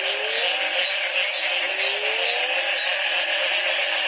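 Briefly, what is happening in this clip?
Dense chorus of many frogs and toads calling at once after the first rain following a three-month drought.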